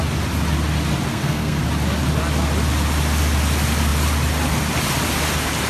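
Tour boat's engine running with a steady low drone, under a haze of rushing water and wind on the open deck. A few faint voices are heard near the start.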